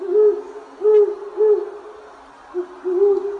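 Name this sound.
animal calls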